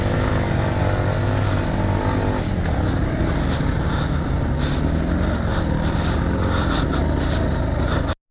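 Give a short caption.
Big adventure motorcycle engine running under load through deep, soft sand, its revs rising and falling as the throttle is worked.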